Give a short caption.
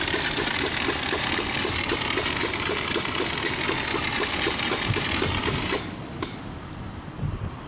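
Macaw compressed-air-foam backpack discharging pepper-spray foam through its hand-held nozzle: a hissing spray with a rapid, even pulse.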